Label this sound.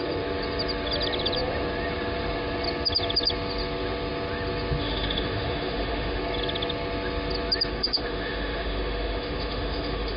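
animal call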